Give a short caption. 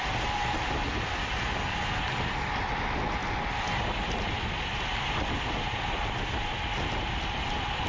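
Steady wind rush on the microphone of a road bike riding at about 44 km/h, mixed with tyre and road noise, with a steady high hum running under it.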